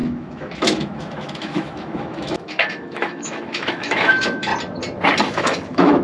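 Irregular metal clunks, knocks and scrapes as an engine hanging from an engine hoist is wiggled and pulled into place in the chassis of a Chevrolet G-506 truck, with a couple of short thin squeaks in the middle.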